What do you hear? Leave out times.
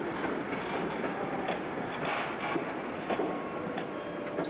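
InterCity passenger train rolling past: a steady rumble of wheels on the rails, with irregular clicks and clacks as the coaches' wheels cross rail joints.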